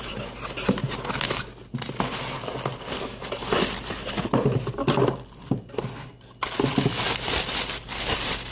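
Cardboard box being opened and its contents slid out, with irregular rustles and knocks, then in the last three seconds a thin plastic bag crinkling steadily as it is handled and pulled off the bilge pump.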